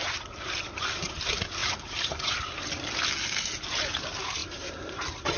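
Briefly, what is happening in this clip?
Gloved hand pressing, patting and smoothing wet concrete, a run of irregular wet scraping and slapping strokes.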